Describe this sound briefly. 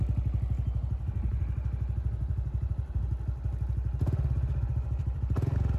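Honda Wave 125i single-cylinder four-stroke engine idling through an opened-and-repacked ('pha mok') race muffler with a very soft note.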